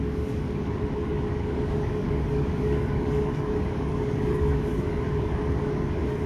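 Steady cabin noise inside a parked Boeing 737 MAX 9: the rush and low rumble of the air-conditioning ventilation, with a constant mid-pitched whine.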